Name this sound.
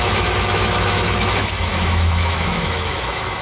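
milling machine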